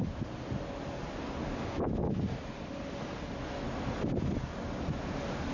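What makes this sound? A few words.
wind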